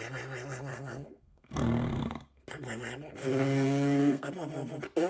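A woman imitating a terrifying snoring creature with her voice, her hand cupped over her nose and mouth, in several drawn-out rumbling bouts, the longest and loudest held steady about two thirds of the way in. It stands for a sleeping Triceratops snoring.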